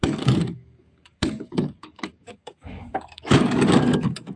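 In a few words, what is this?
thuds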